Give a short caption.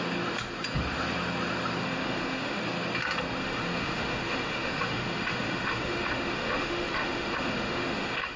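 Hand tools and small metal parts clicking and clinking against a chainsaw's plastic housing and carburettor during reassembly, in scattered short knocks over a steady background hum.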